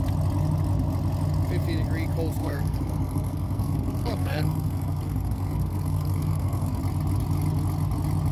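Corvette C6 Z06's 7.0-litre LS7 V8 idling steadily through its exhaust just after a cold start.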